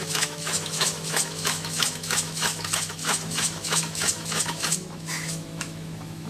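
Bottle-top pepper grinder being twisted over a pan: a rapid run of gritty crunching clicks, about three a second, that stops about four and a half seconds in.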